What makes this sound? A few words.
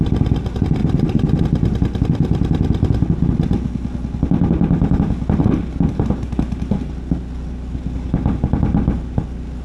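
paintball marker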